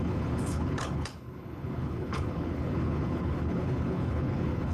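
Steady low mechanical hum, like a fan running, with a few sharp clicks of a table knife against a metal baking sheet in the first couple of seconds.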